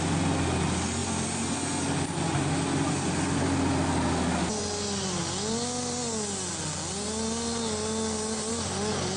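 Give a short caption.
Chainsaw running at high revs while cross-cutting a large log, its pitch sagging slightly under load.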